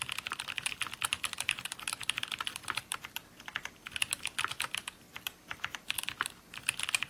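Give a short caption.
Fast typing on a TX60 aluminium-cased HHKB-layout mechanical keyboard with Zealio 62g tactile switches lubed with Krytox 105.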